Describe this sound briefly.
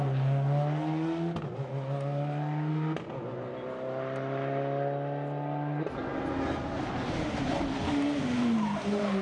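Rally cars, a Mitsubishi Lancer Evolution and a Subaru Impreza, each with a turbocharged four-cylinder engine, accelerating hard past the camera. The engine note climbs and snaps down at each quick upshift, again and again.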